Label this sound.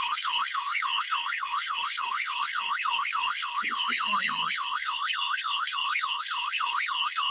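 alarm siren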